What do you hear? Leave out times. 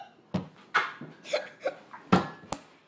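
Two boys laughing in short repeated bursts.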